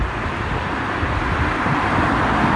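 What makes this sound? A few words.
train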